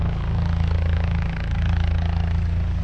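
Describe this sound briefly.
Helicopter sound: a steady, gently pulsing low hum of rotor and engine.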